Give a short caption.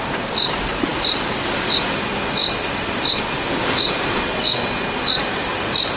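Insect chirping.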